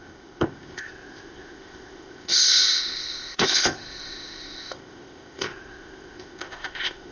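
Drawn-arc stud welder firing one weld of a fin onto a gear: shielding gas starts hissing, and about a second later the arc strikes and the stud is plunged home in a short, loud crackle lasting well under half a second, after which the gas hiss fades away. Light clicks and clinks of the stud gun being set on and lifted off the work come before and after.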